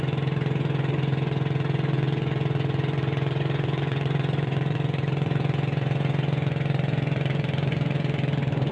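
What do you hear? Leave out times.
Small boat's engine running steadily under way, a loud, even engine note with a strong low hum.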